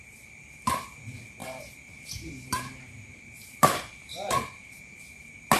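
Badminton rally: racquets striking a shuttlecock back and forth, about five sharp smacks a second or so apart. A steady high insect trill runs underneath.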